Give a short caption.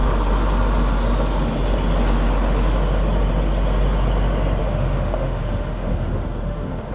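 2000 International 4900 propane truck's DT466E 7.6-litre inline-six diesel running as the truck is driven around.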